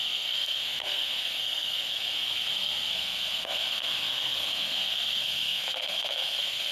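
Audio output of an HF 35C RF analyser held at a bank of smart meters: a steady hiss broken by scattered sharp clicks, a few close together near the end. The clicks are the analyser voicing the meters' pulsed radio transmissions.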